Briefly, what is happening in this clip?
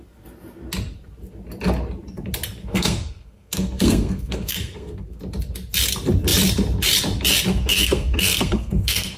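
Masking tape being peeled off horn wire connectors by hand.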